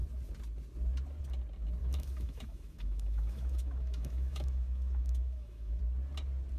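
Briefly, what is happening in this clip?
Old Daihatsu off-roader driving over rough, slippery ground: a steady low engine and drivetrain rumble with scattered knocks and rattles.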